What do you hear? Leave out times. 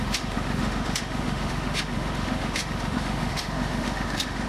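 Tractor engine running steadily under load, driving a tubewell pump through its PTO shaft.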